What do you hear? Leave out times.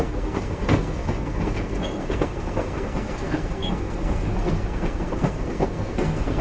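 Steam-hauled passenger train's cars rolling on the rails: a steady rumble of wheels on track with frequent clicks and clanks, and small squeaks here and there.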